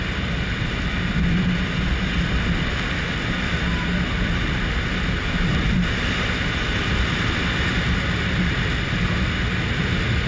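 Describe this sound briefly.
Heavy surf breaking on a rocky shore, a steady roar of waves.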